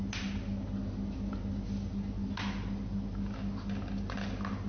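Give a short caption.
Hard plastic parts of a toy robot clicking and tapping as they are handled and fitted together: scattered, irregular sharp clicks over a steady low hum.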